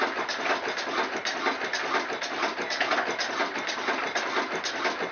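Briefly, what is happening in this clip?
Ruston Hornsby stationary diesel engine running steadily, a continuous mechanical clatter of rapid sharp clicks from its working parts.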